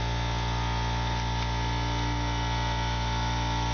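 Steady machine drone: a constant low hum with a steady higher tone above it, unchanging throughout, with a couple of faint metallic ticks about one and a half seconds in.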